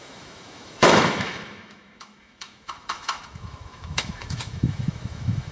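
A single military bolt-action rifle shot about a second in, the loudest thing by far, its echo dying away within about a second. A run of light clicks follows over the next few seconds.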